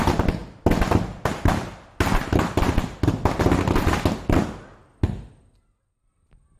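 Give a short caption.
Firecrackers going off in quick crackling runs of sharp bangs.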